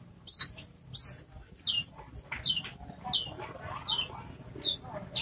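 Caged Horsfield's bush lark (branjangan) calling loudly: a steady series of sharp, high chirps, each sweeping downward, about three every two seconds, breaking into a quick run of notes near the end.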